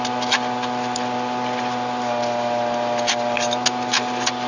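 Shovel blade digging into soft soil: a few sharp clicks and scrapes as it strikes and cuts the ground, most of them near the end. A steady hum runs underneath.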